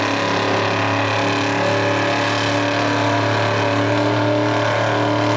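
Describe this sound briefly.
Mud truck engines running hard under the load of a pulling sled. The first engine runs at a steady, loud, high-revving drone.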